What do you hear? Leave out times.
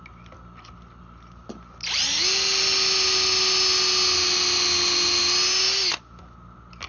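Cordless drill boring pocket holes through a clamped pocket-hole jig into a wooden board.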